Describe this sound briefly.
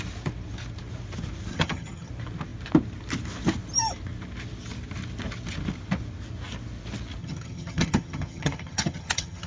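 German Shepherd puppies playing in a hard plastic wading pool: irregular scuffling and tapping of paws and claws on the plastic, with a few brief whimpers and yips, over a steady low hum.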